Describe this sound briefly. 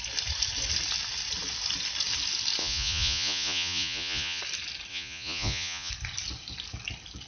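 Diced raw potatoes going into hot vegetable oil in a frying pan.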